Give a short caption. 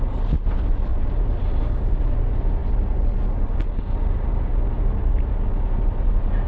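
Cargo ship's diesel engine running steadily as the ship gets under way, a deep even rumble.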